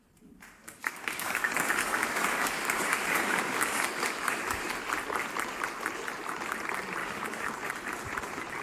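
The orchestra's last note dies away, and after a short hush the audience starts applauding about half a second in, the clapping then running on steadily.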